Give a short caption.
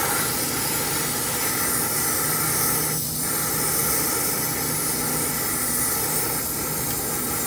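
Brazing torch flame hissing steadily as it heats copper refrigerant line joints.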